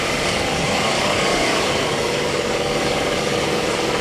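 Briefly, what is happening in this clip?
Acer E-Mill 3VKH vertical milling machine's spindle running steadily, its Baldor 3 HP motor speed-controlled by an inverter drive instead of a belt-shift system. An even, nice and quiet hum.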